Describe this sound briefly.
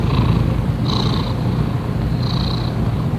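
Domestic tuxedo cat purring close to the microphone: a faint, steady low rumble.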